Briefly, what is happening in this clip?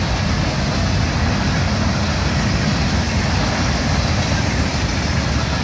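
Freight train cars rolling past, a loud, steady noise of steel wheels on rails.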